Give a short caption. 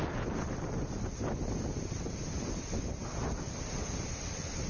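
Floodwater rushing steadily out through the open spillway gates of a swollen reservoir dam, with wind buffeting the microphone.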